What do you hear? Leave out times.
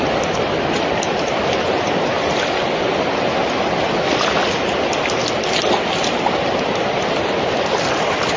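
Steady rush of river current.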